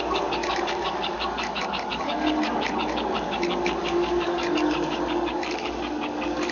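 Rapid, even mechanical ticking, about seven ticks a second, over a steady low hum and long held tones, as a film soundtrack.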